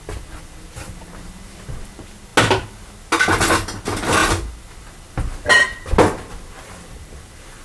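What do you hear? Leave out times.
Dishes being done: plates and cutlery clattering and clinking against each other in irregular bursts, with quieter pauses between.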